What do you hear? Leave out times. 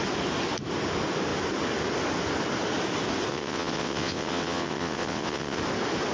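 Mountain stream rushing over rocks and riffles, running high and muddy after days of rain, a steady, even rush of water.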